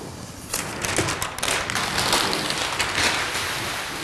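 Sheet of clear plastic mounting film crinkling and rustling as it is laid over a print on a manual roller laminator, with irregular small clicks and ticks, starting a little under a second in.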